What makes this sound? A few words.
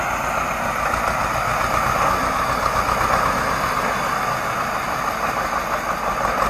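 tractor engine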